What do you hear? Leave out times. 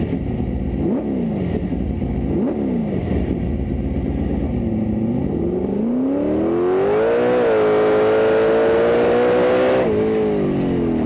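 Competition drill truck's engine under throttle: the revs rise and fall several times.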